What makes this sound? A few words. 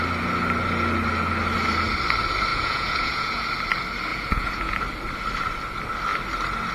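jet ski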